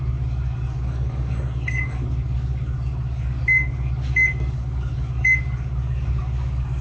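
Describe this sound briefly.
Samsung oven's touch control panel beeping as its keys are pressed to set a 12-minute timer: four short high beeps.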